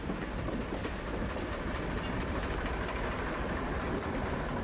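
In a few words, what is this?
steam train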